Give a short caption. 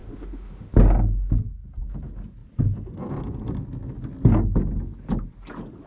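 Hollow thuds, knocks and scraping from a wood-strip canoe being handled and set down.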